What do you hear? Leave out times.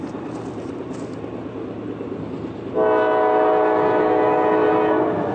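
Norfolk Southern freight locomotive's air horn sounding long blasts for the road crossing.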